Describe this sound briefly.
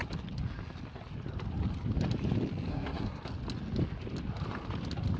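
Mountain bike ridden fast down a rocky dirt singletrack: tyres rolling and crunching over dirt and stones, with scattered clicks and rattles from the bike over bumps, and wind rumbling on the microphone.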